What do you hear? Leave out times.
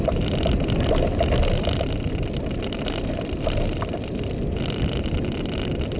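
Kite buggy rolling fast across firm beach sand on balloon tyres, a steady low rush of wind and rolling noise on the buggy-mounted camera's microphone.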